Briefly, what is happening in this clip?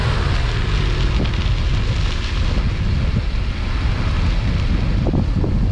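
Wind buffeting an action camera's microphone while travelling down a road, a steady low rumble with the noise of the moving vehicle underneath.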